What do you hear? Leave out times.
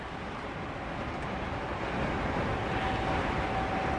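Interior cab noise of a Scania R440 truck driving at highway speed.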